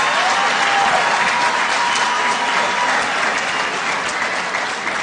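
Large seated audience applauding, the clapping slowly dying down toward the end.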